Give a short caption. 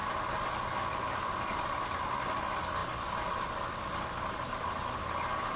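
Aquarium water bubbling and trickling steadily, the sound of the tank's running filtration or aeration.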